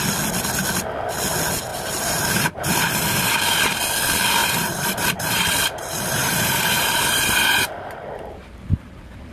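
A turning tool cutting the inside of a spinning jackfruit-wood bowl on a lathe, giving a steady scraping hiss that breaks off briefly a few times as the tool lifts. The cutting stops about seven and a half seconds in and the sound drops low, with a couple of light knocks.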